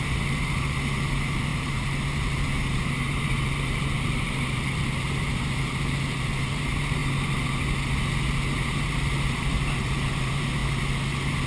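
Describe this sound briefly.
Helicopter engine and rotors droning steadily, heard from inside the open, doors-off cabin, with a constant low hum under a rush of air noise.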